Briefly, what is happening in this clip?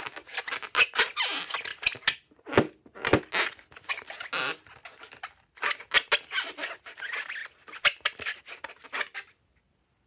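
Close-up crackling and squishing of fluffy slime and a rubber balloon being squeezed and worked by hand, in dense runs of clicks.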